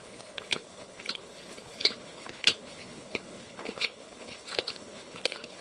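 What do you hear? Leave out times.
Close-miked chewing of a white-glazed, sprinkle-topped yeast donut (Dunkin' Brown Cookie Man donut).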